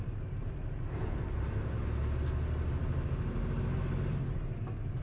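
Diesel engine of a heavily loaded semi truck running steadily under load, heard from inside the cab as the truck drives along.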